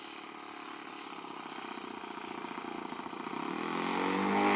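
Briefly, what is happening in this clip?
Engine of a radio-controlled model Piper Cub buzzing on a low pass.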